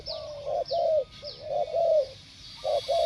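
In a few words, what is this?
spotted dove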